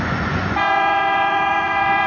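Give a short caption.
Track-laying machine running steadily, its engine and gear making a constant drone.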